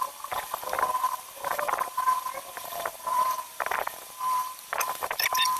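Fingers pulling apart dried smoked fish and picking out its bones on a plate: faint, irregular crackles and small snaps of the dry skin, flesh and bones.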